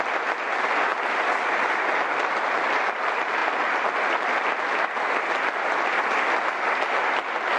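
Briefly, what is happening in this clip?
Long, steady applause from a seated audience clapping their hands.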